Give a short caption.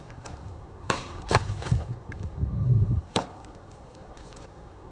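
Forged splitting axe with a 1.5 kg head chopping firewood rounds on a chopping block: a series of sharp chops with the crack of the wood splitting, and knocks of split pieces and logs landing on the wood.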